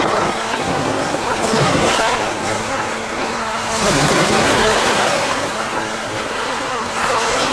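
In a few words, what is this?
gull flock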